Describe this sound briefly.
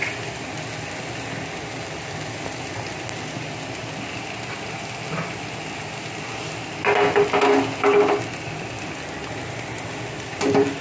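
A spatula scraping and tapping against a metal pan as Maggi noodles with chopped vegetables are stir-fried, over a low steady sizzle. The scrapes come in scattered strokes.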